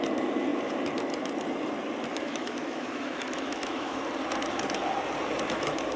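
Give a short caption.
Large-scale garden model railroad freight cars rolling past on outdoor track: a steady rolling rumble from the wheels, with a rapid, irregular patter of clicks as they pass over the rail joints.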